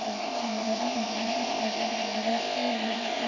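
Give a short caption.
Turbocharged diesel pickup engines at full throttle pulling a sled, with a high whine held over the engine.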